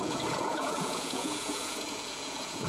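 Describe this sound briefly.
Scuba diver breathing through a regulator underwater: a short hiss on each inhale.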